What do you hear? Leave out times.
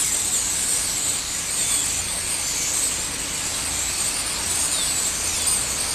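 A large flock of common starlings calling together in a dense, continuous high-pitched chatter of squeaks and whistles.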